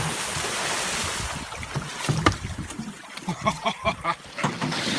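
Water splashing and churning against the stern of a boat as a great white shark thrashes at the surface, with wind on the microphone. The splashing eases after about a second and a half, leaving a few sharp knocks, the loudest about halfway through.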